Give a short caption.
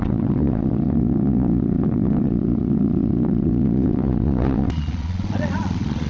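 Royal Enfield motorcycle riding at road speed, its engine note half-buried under heavy wind rumble on the microphone.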